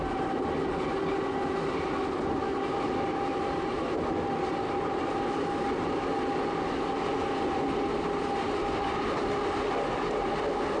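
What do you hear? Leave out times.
Kotoden's 1926-built retro electric railcars running along the line at a steady pace: the rumble of the wheels on the track with a steady whine holding its pitch.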